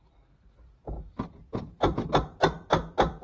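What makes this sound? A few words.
knocking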